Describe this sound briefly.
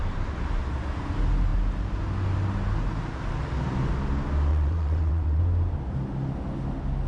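Steady outdoor city ambience.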